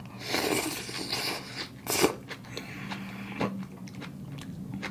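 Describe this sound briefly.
Close-up eating sounds of a person eating noodle hot pot from a wooden spoon: chewing and mouth noises.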